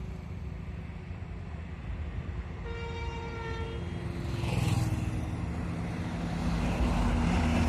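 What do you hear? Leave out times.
Diesel goods trucks driving past on a highway, one after another.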